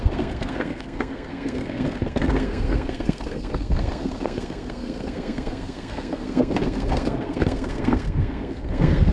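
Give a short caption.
An engine running steadily with a constant hum, with gusty wind rumble on the microphone.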